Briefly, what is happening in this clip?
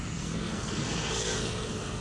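Wind rushing over the camera microphone and road noise from a road bike being ridden.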